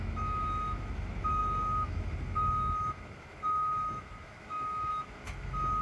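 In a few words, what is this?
excavator alarm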